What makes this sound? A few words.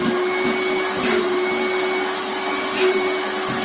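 vacuum cleaner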